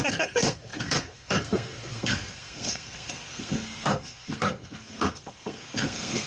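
Hammer striking a wood chisel against timber in a wooden boat's hull, giving sharp knocks at an uneven pace, roughly one every half second to a second.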